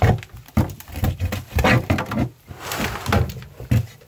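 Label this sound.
power cutter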